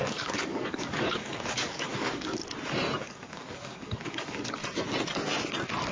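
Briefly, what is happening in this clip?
Close-up chewing and wet mouth sounds of a person eating soft purple cream cake.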